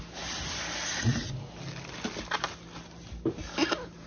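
Packaging being handled as a small appliance is pulled from its cardboard box: a rustling scrape of cardboard and plastic, then a few short sharp knocks and crinkles.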